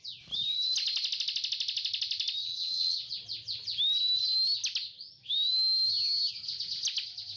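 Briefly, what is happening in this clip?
Caged bar-winged prinia (ciblek kristal) singing without pause. It pours out fast, rattling trills.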